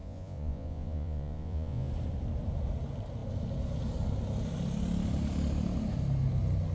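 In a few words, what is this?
car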